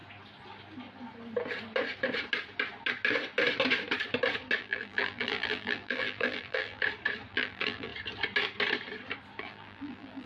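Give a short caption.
Wire whisk working batter through a stainless-steel mesh sieve.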